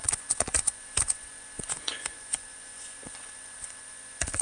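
Computer keyboard typing: a quick run of keystrokes in the first second or so and another short run near the end, with a steady faint hum underneath.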